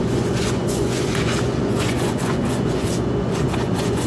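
Hands rolling a piece of yeast dough into a rope on a granite countertop: faint, soft brushing rubs of palms and dough against the stone, several in a row.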